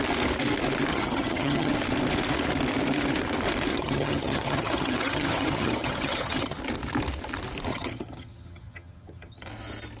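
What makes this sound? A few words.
vehicle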